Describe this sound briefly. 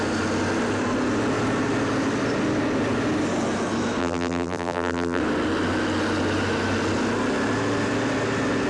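Cat 992C wheel loader's large diesel engine working under load, its note rising and falling as it dumps, reverses and drives back into the rock pile, with a Cat 777 haul truck's diesel running alongside. The sound is loud and continuous.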